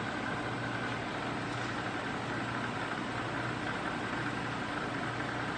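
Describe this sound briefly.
Drill press running with a steady hum and a thin whine.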